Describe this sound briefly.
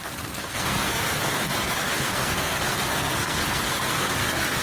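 Hailstorm: hailstones and rain falling hard, a dense hiss full of small sharp ticks.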